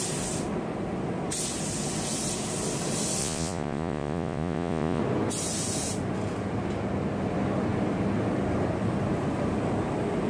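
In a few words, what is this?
spray gun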